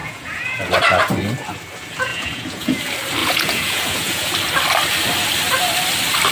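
Water poured by hand trickling and splashing over a rooster's wet tail feathers during rinsing, steady from about three seconds in. About a second in, a chicken gives a short call.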